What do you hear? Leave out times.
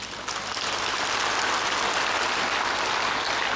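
Audience applause.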